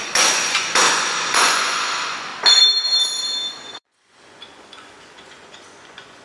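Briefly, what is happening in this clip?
Metal hardware on an aluminum tire rack knocking together during assembly. A few light clicks come first.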